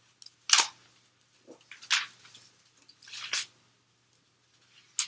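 Soft, scattered rustles and clicks of paper notes being handled, about eight short sounds spread out with quiet gaps between them, over a faint steady electrical hum.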